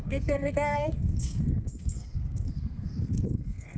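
Steady wind rumble on a phone microphone, with keys jangling in a hand and a short voice sound about half a second in.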